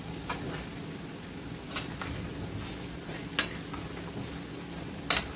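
Chicken skin and fat frying in a wide metal pan, sizzling steadily as its water cooks off on the way to rendered chicken oil. A metal spoon stirring it clinks against the pan four times, loudest near the middle and near the end.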